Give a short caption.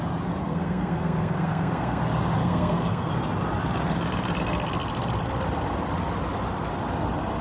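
Street traffic: cars driving past on a wide avenue.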